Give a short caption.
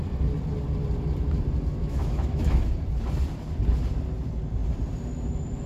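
Scania L94 bus heard from inside the saloon while under way. Its engine note rises and falls as the ZF automatic gearbox changes gear.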